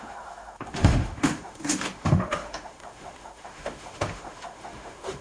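A quick cluster of sharp knocks and thumps, loudest between about a half and two seconds in, then a few softer scattered knocks.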